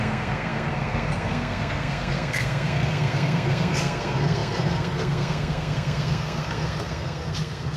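Diesel engine of a Mitsubishi Fuso truck running as it drives slowly past, a little louder around the middle and fading toward the end, with one short click about two seconds in.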